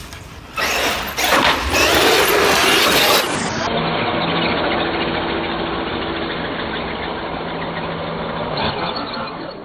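Traxxas X-Maxx 8S electric RC monster truck accelerating hard, a loud burst of motor and tyre noise lasting a couple of seconds, then a steadier, quieter hum with a faint held tone while the truck is airborne off a jump.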